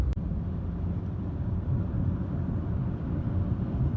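Steady drone of engine, tyres and wind inside a car cruising on a motorway, with a brief cut-out about a third of a second in.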